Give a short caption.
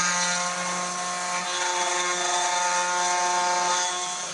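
A 500 W CNC router spindle with a 3 mm end mill milling into a coconut half shell.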